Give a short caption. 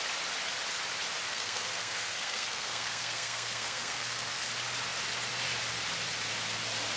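Steady rain falling, with rainwater running and splashing down rocks and over the ground: storm runoff during a flood.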